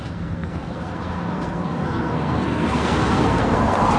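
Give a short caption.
A vehicle passing by.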